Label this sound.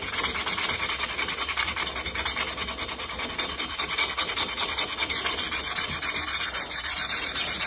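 diamond hone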